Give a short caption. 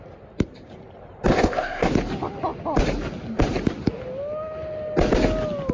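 Fireworks going off: sharp bangs from bursting shells in irregular clusters, with crackling between them.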